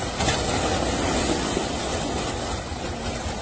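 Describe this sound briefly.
Water splashing and churning as a mass of fish thrashes inside a seine net being drawn up in a pond, over a steady low rumble.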